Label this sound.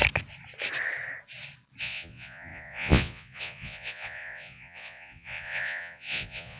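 fabric rustling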